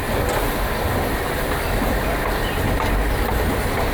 Xizhi Station, New Taipei City - The old escalator
Xizhi District, New Taipei City, Taiwan, 4 November 2012